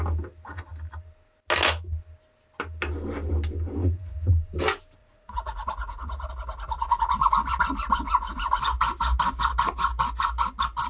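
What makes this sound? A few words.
hand file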